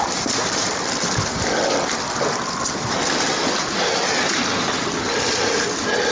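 Wind and wet snow falling on an umbrella held close over the microphone, as an even rushing wash with irregular swells and faint ticks. A brief louder bump comes right at the start.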